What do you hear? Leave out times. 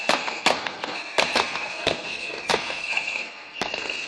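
Fireworks display: a quick, irregular string of loud bangs and crackling bursts.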